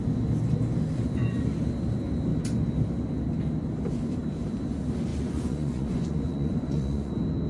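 Inekon 121 Trio streetcar in motion, heard from on board: a steady rumble of the running gear with a thin, steady high whine, and one sharp click about two and a half seconds in.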